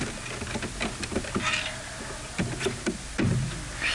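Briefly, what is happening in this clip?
Computer keyboard keys clicking in a handful of separate keystrokes.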